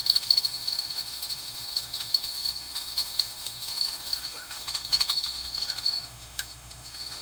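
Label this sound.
insect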